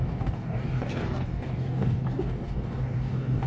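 Steady low hum of an Airbus A321-200 cabin's air system, with scattered clicks and knocks as passengers stand and open the overhead bins.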